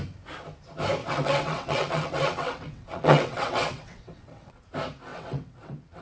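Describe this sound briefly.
Hand saw cutting a tenon in walnut: runs of quick, even back-and-forth strokes, broken by two short pauses.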